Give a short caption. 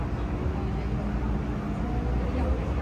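MTR M-train electric multiple unit at a platform.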